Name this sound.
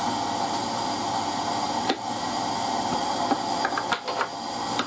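power tool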